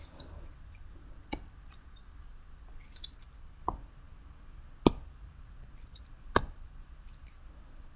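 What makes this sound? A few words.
computer mouse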